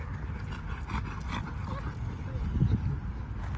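Rottweilers running and playing on grass, with soft, uneven footfalls and a few faint clicks about half a second in.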